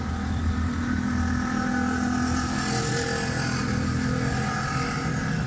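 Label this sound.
car engine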